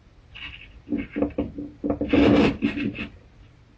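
Handling noise on a countertop: a run of short rubs and scrapes, as plastic containers and the scale are moved about, with one longer, louder scrape about two and a half seconds in.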